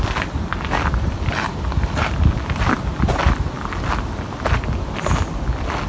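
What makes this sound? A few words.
footsteps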